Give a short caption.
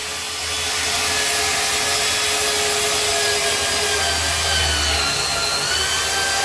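Power drill running against the aluminium ceiling track of a balcony glazing system, its pitch shifting as it works.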